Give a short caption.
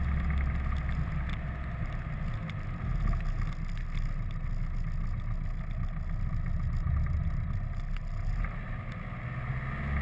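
Vehicle driving along a winding road heard through a camera mounted outside it: a steady low rumble of engine and wind buffeting the microphone.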